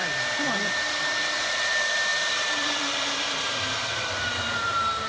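CNC wood router running: the spindle motor gives a steady high whine over the noise of the cut as the head works a wooden board. In the first second there are rising-and-falling tones as the head moves, and over the last couple of seconds the whine slowly drops in pitch.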